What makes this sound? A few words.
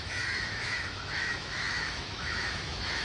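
crow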